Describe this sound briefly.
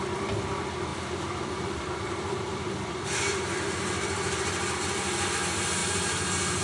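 Bandsaw running with a steady hum while its blade cuts into a mower wheel's solid rubber tire, chamfering the square edges of the tread.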